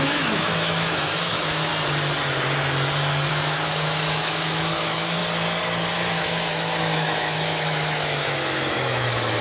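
Diesel pulling tractor of the 8500 lb A-pump class running flat out under load as it drags a weight-transfer sled, a steady loud engine note with a high-pitched hiss over it. The engine pitch sags near the end as the tractor lugs down against the sled.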